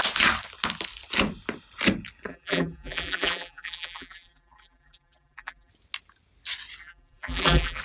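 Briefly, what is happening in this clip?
Glossy slime being stretched, pulled apart and squeezed by hand: sticky crackling and popping in three spells with short quiet pauses between.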